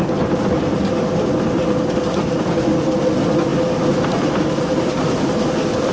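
Steam railmotor No. 93 and its autocoach trailer running along the track: a steady rumble of wheels and running gear with a constant hum underneath.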